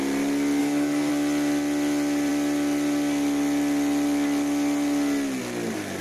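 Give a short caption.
Model aircraft engine and propeller of a large scale Macchi racer run on the ground while being run in and tuned.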